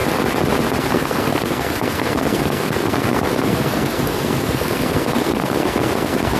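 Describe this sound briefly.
Heavy tropical downpour falling on foliage and a wet path: a dense, steady patter of raindrops.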